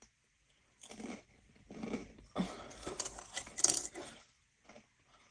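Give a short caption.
Felt-tip marker scrubbing back and forth on paper in quick, even strokes as a large area is coloured in.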